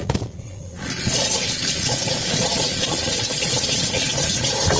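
Kitchen tap running into the sink in a steady stream, turned on about a second in and shut off near the end. A few light knocks come just before the water starts.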